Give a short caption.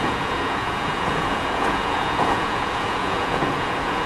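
Interior running sound of a JR East 209 series 3000-subseries electric train with GTO-VVVF inverter control, heard in motor car MoHa 208-3002 under way between stations.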